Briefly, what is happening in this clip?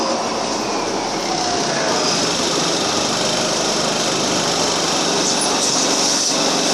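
Interior sound of a Karosa B941E city bus under way: the diesel engine and drivetrain running with a steady hum and whine.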